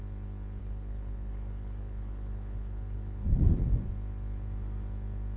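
Steady electrical mains hum on the recording, with a brief low rumble about three and a half seconds in.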